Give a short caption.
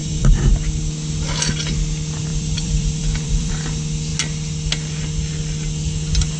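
Steady low electric hum with evenly spaced overtones, under scattered light clicks and taps.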